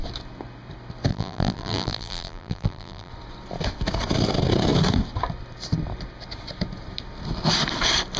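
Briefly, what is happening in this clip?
Cardboard shipping box being opened and handled by hand.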